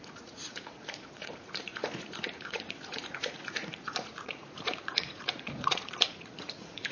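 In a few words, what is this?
dog drinking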